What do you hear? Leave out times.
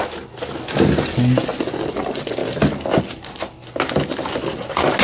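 Plastic wrap crinkling and a cardboard box rustling and scraping as a plastic-wrapped blender cup is worked out of its packaging, with a few sharper clicks.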